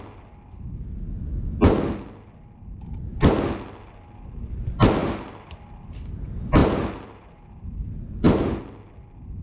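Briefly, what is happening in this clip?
Gunshots at an indoor range.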